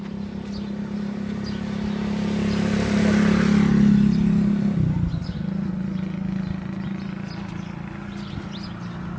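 A motor vehicle driving past on the road: its engine hum and tyre noise build over several seconds, peak about three to four seconds in, and the engine note drops as it goes by, then fades.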